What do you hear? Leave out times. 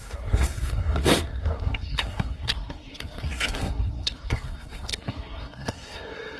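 A person chewing and crunching a mouthful of green papaya salad, with short sharp clicks of a metal spoon against the plate as he scoops more.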